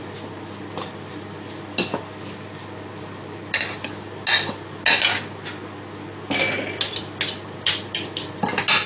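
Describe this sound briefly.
Metal fork clinking and scraping against a ceramic bowl while a leafy salad is tossed, in irregular sharp clicks.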